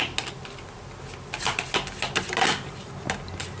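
A deck of round cardstock oracle cards being shuffled by hand: a run of quick papery clicks and flicks, densest in a burst around the middle, with a few single ticks before and after.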